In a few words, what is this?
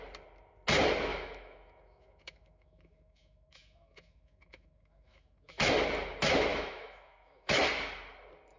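gunshot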